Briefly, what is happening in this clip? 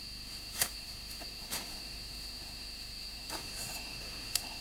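Steady high-pitched drone of insects at two constant pitches, with scattered sharp clicks and light cuts as a knife works a thin bamboo stick.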